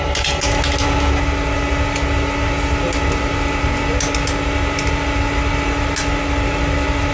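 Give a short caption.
A flat scraper clicking and scraping against a 3D printer's glass bed as a freshly printed part is pried loose. Scattered sharp clicks.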